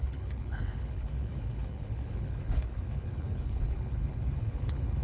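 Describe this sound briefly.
A car driving, heard from inside the cabin.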